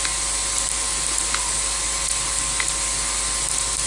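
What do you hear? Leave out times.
Steady hiss of night ambience through the camera's microphone, with a thin high steady tone and scattered sharp ticks throughout.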